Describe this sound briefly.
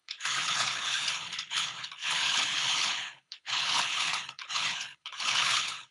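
Small electric motor and plastic gears of a battery-powered toy vehicle whirring and grinding, in many short stop-start bursts.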